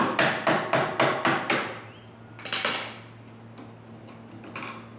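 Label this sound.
hammer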